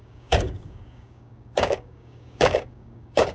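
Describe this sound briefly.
Hand tool striking an old radio over and over.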